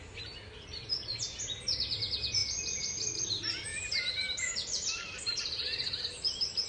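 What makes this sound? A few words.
bird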